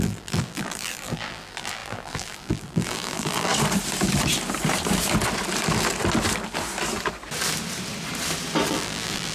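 Large cardboard shipping box being handled and pulled open: crinkling, tearing and scraping of cardboard and packing tape, with a few knocks, busier from about two and a half seconds in.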